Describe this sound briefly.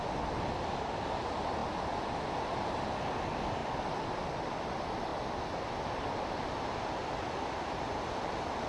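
Glacial meltwater river rushing over boulders, a steady loud rush of white water.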